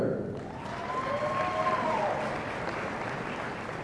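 Audience applauding a graduate, with one drawn-out cheer rising and falling in pitch from about one to two seconds in.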